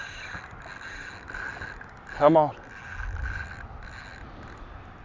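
Spinning reel whirring with a jack hooked and pulling on the line, a steady whine that stops briefly and starts again. A short voiced exclamation comes about two and a half seconds in.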